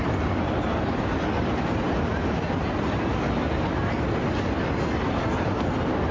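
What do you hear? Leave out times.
A steady, loud rumble of a passing train.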